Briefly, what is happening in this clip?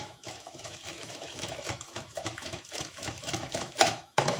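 Kitchen utensils and dishes clinking, knocking and scraping in irregular bursts, with a few sharper knocks standing out.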